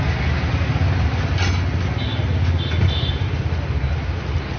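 Steady low rumble of street traffic and a busy street-food stall, with a sharp crackle about one and a half seconds in and a few short high blips just after.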